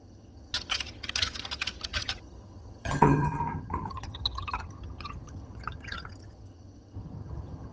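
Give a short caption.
Lemon juice dripping and spattering into a glass of ice as a lemon half is squeezed.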